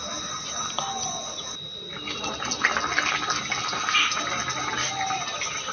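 Crab curry gravy simmering in a kadai, with faint bubbling and small irregular pops that grow busier after about two seconds as it comes toward the boil.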